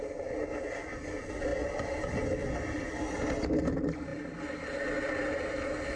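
Electric tram running along its track, heard from a camera on the trolley pole: steady running noise with a low, buffeting rumble, broken briefly about three and a half seconds in as the trolley head passes an overhead wire fitting.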